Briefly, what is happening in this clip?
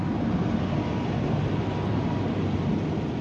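A passenger train rolls past close by with its wheels clattering on the rails.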